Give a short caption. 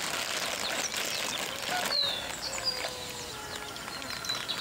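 Water splashing and trickling as a plastic bag of fish fingerlings is tipped and swirled at the edge of a pond, in a few separate spells, with birds chirping now and then.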